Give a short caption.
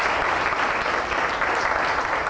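Audience applauding with many hands clapping.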